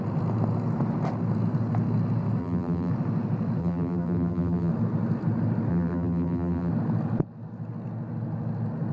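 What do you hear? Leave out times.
P-51 Mustang's V-12 piston engine running steadily as the fighter taxis, a low even drone.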